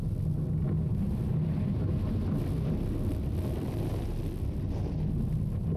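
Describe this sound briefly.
B&M launched wing coaster train running through its layout: a steady, loud rumble with wind rushing over the on-ride microphone.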